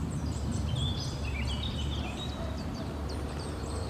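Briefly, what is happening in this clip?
Songbirds calling.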